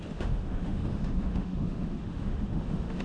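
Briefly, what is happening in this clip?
Wind buffeting the microphone of a camera on a moving bicycle: a loud, steady low rumble, with a few light knocks.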